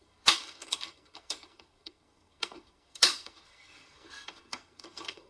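Flat-blade screwdriver prying at a plastic clip on a BMW E46 M3 trunk lid: a series of sharp clicks and snaps, the two loudest about half a second and three seconds in, with lighter ticks between.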